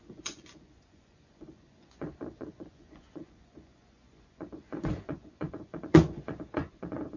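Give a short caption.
Runs of quick, light clicks from a small Allen driver working a set screw into the rotary's drive piece. Four louder knocks come from the metal rotary body and tools being handled on a wooden table.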